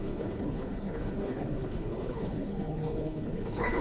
Château dAngers, Angers, France - (584 BI) Apocalypse Tapestry
Binaural recording of a walk-around Apocalypse Tapestry exhibition at Château d'Angers.
Recorded with Soundman OKM on Sony PCM D100
France métropolitaine, France